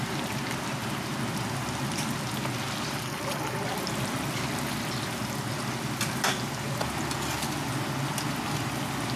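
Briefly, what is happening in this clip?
Hotteok (filled sweet dough pancakes) sizzling steadily in a shallow tray of hot frying oil, with a few light clicks and one sharper click late on.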